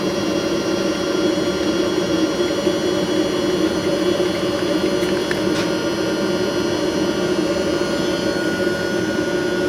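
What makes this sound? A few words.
diesel heater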